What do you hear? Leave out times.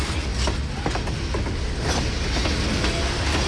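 Freight train rolling past at close range, heard from track level: a steady rumble and clatter of steel wheels over the rail.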